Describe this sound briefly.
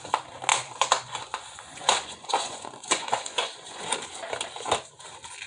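Cardboard box flaps and packing tape being pulled apart by hand: irregular crackling, crinkling and scraping throughout.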